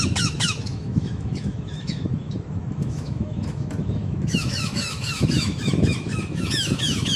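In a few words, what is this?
parakeet chick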